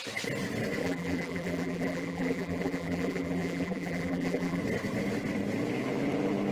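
A car engine running steadily and loud, with a thin high whine over it. It starts abruptly and drops away at the very end.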